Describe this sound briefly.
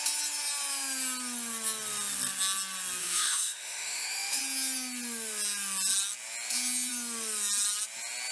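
Dremel rotary tool on its lowest speed setting, its sanding drum grinding away a model horse's plastic mane. The motor's whine keeps sagging and recovering in pitch over a constant gritty hiss.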